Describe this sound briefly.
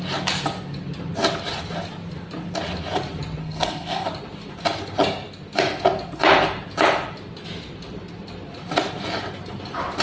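Kitchen knife chopping tomato on a plastic cutting board: irregular sharp taps of the blade on the board.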